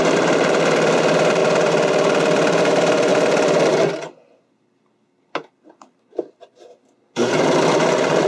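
Sewing machine stitching elastic onto spandex at a steady, fast speed, stopping about four seconds in. A few light clicks follow as the fabric is handled, then the machine starts stitching again about seven seconds in.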